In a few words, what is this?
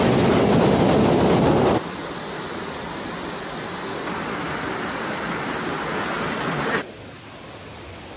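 waterfall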